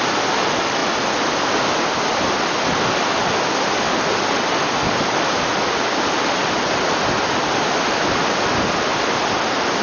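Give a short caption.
Glacial meltwater torrent rushing out of the Oberaar Glacier's ice portal: a steady, loud rush of turbulent water.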